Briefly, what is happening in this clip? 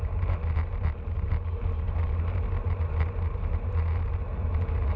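Steady low rumble of wind on the microphone of a handlebar-mounted camera on a road bike riding at about 23 to 27 mph, mixed with tyre and road noise.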